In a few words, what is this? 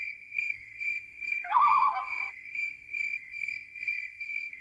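cricket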